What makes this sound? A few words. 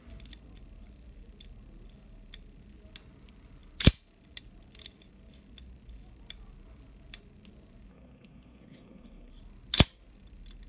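camera shutter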